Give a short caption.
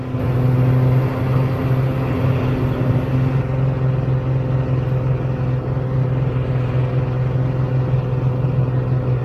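A vintage Ski-Doo Olympic's two-stroke twin engine runs steadily under way.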